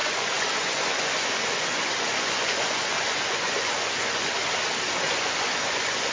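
Steady outdoor ambient noise by a field ditch: an even hiss with a thin, constant high-pitched whine over it.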